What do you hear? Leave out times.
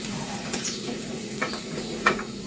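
A spoon stirring and scraping thick coxinha dough in a cooking pot.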